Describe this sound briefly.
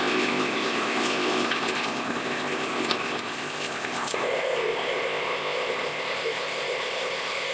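Chicken and green chilli paste frying in a large aluminium pot.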